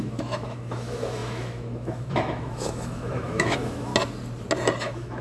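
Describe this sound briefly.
Metal chopsticks clicking and scraping against a stone pot and small side-dish bowls: a scattered string of sharp clicks over a steady low hum.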